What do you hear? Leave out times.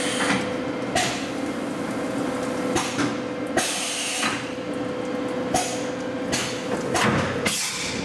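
CNC milling machine cutting an aluminium part under flood coolant: a steady spindle tone under the hiss of coolant spraying.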